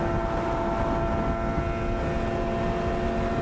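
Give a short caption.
Yamaha FZ6 Fazer 600's inline-four running on a bare, unsilenced exhaust pipe at steady highway speed, loud and even. Its pitch creeps slowly upward as the bike gradually picks up revs.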